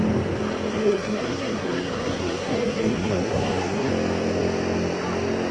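Steady drone of distant motor traffic: a low, wavering engine hum over a constant rushing noise.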